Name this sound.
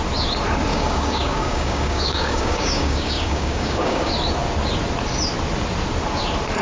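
bird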